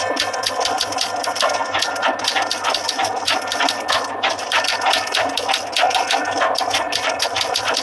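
Rapid, uneven clatter of typewriter keystrokes, several a second.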